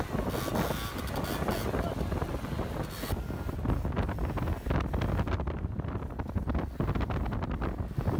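Wind buffeting the microphone of a moving camera, with the engine and road noise of scooters riding alongside, including a scooter ridden on its back wheel. The sound changes abruptly about three seconds in.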